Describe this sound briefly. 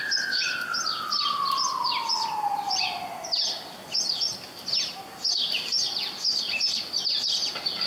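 Small songbirds chirping rapidly and continuously, many short high tweets overlapping.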